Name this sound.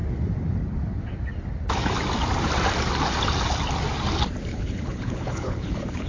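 waves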